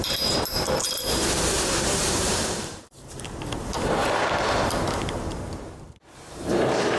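Handling noise from fitting a corrugated plastic vacuum hose and its hose clamp: rubbing and scraping, with a cluster of small metallic clinks about half a second in. The sound cuts out abruptly twice.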